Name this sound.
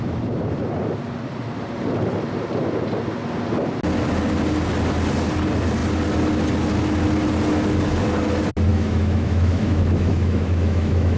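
ferry engine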